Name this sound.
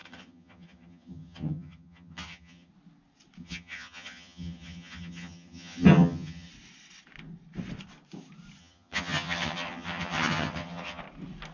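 house wrap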